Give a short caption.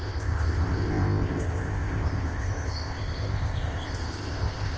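Small birds chirping in short, high calls now and then, over a low, steady outdoor rumble.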